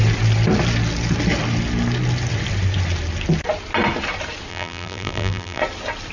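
A wooden spatula stirs beef and vegetables in a nonstick frying pan over a faint sizzle. A few scattered taps and scrapes of the spatula against the pan stand out, the loudest a little under four seconds in.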